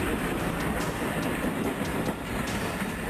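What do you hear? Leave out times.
Train of passenger coaches running past close by, its wheels rolling over the track in a steady rumble that eases slightly as the last coach passes and draws away.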